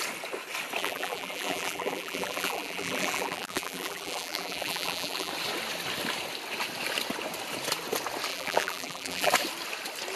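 Shallow, rocky jungle river rushing steadily, with many small knocks and splashes from people walking across its stones and water; a few louder splashes near the end.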